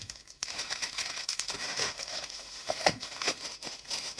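Plastic courier mailer bag crinkling and rustling as it is pulled and torn open by hand, with a sharper crackle about three seconds in.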